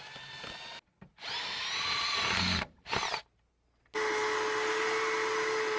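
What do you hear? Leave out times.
Cordless drill whirring in several separate bursts as it drives screws into old wooden boards and a metal strip.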